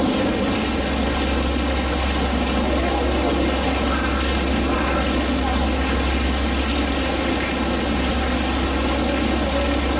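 Construction machinery engine idling steadily, a constant low hum.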